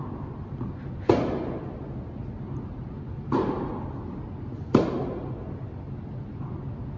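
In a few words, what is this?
tennis ball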